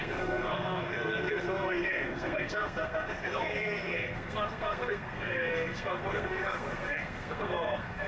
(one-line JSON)
{"title": "Osaka, Kitahamahigashi district, lunch bar - basaball game on tv", "date": "2013-03-30 17:00:00", "latitude": "34.69", "longitude": "135.51", "altitude": "19", "timezone": "Asia/Tokyo"}